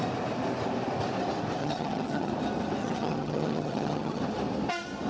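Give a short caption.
Vintage electric tram running along the track.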